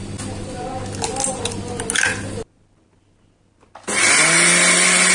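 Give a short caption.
An egg is cracked into a stainless-steel blender jar.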